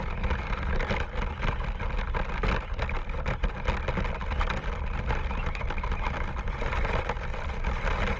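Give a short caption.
RC car driving on rough ground, heard close up.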